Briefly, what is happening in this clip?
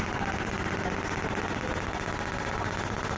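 A boat engine running steadily with a rapid, even chugging beat.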